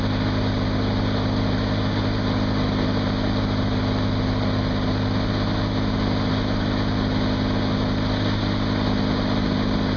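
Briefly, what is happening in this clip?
Cirrus SR22's 310 hp six-cylinder engine and propeller droning steadily in cruise, heard from inside the cockpit.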